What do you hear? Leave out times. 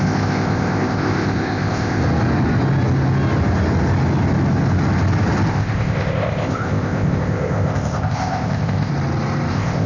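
Race car engines running loud and steady, the pitch shifting a little as the cars speed up and slow down.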